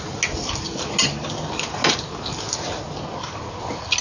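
Knife and fork clinking and scraping on a plate in a few scattered clicks, the sharpest about two seconds in.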